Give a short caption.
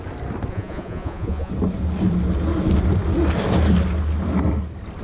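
Wind buffeting the microphone of a camera mounted on a sailboat's foredeck, with water rushing along the hull as the boat sails.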